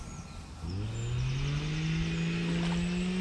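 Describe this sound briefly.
A strimmer engine ticking over.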